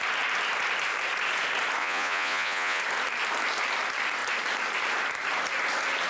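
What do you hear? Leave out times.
Audience applauding steadily, a dense continuous clapping that holds at one level throughout.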